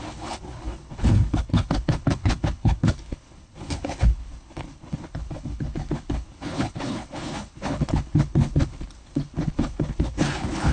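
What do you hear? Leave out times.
Hand-work on craft materials: runs of quick scratching and rubbing strokes in short bursts, with a few sharp knocks.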